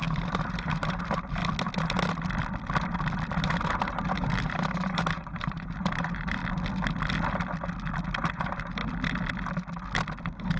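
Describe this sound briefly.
Continuous riding noise of a bike travelling along a rough dirt forest trail, picked up by an onboard camera: a steady low drone with frequent small knocks and rattles from the bumpy ground.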